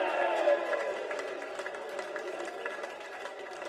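Football crowd shouting together in a sudden loud outburst that fades over about two seconds into chatter with scattered clapping.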